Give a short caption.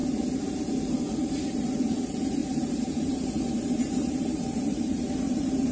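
A machine running steadily and loudly: an even motor hum with a hiss over it, without a break or change in pitch.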